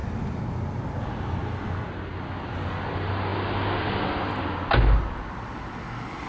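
A car door slammed shut once, about four and a half seconds in, with a heavy low thud. A lighter click follows about a second and a half later, over a steady background hiss.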